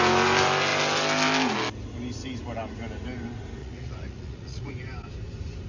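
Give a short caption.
Drag race cars launching off the line at full throttle, engine pitch climbing as they accelerate away.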